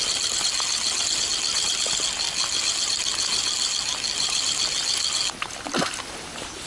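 Spinning reel on a feeder rod being cranked steadily, a fine rapid ticking whir as a small bream is reeled in. The cranking stops abruptly near five and a half seconds in, followed by a brief splash from the fish at the surface.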